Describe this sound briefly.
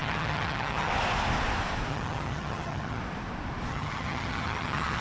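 Road traffic.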